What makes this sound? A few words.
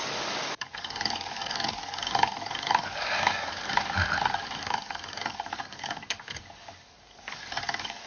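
pasta machine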